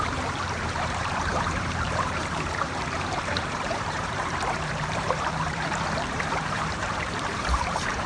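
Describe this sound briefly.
Shallow river water flowing over stones: a steady, even rush.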